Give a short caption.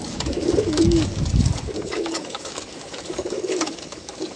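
Birmingham Roller pigeons cooing continuously while they feed, with scattered sharp clicks of beaks pecking grain on a wooden feed tray. A few low thumps.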